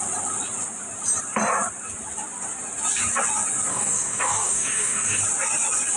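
A sharp knock of a spoon against the paste container about one and a half seconds in, then from about three seconds in a steady sizzle as green chilli and ginger paste fries in hot mustard oil, with a spatula scraping and stirring the pan.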